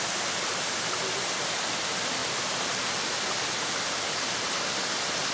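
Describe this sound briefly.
A tall, narrow waterfall spilling down a rock cliff, a steady rush of falling water.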